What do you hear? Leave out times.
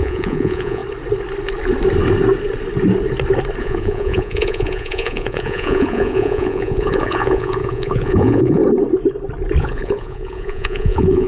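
Underwater sound picked up by a submerged camera while snorkelling.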